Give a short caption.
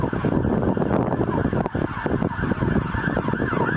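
Emergency vehicle siren on a responding vehicle, rising and falling rapidly in a fast yelp.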